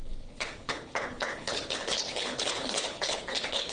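A dull thump at the very start, then audience applause: a few separate claps about half a second in, quickly filling into dense, irregular clapping.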